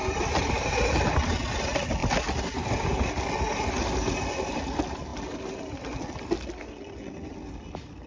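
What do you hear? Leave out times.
Wind rushing over the microphone and the rumble of a small dirt bike being ridden over bumpy ground, with a few sharp knocks.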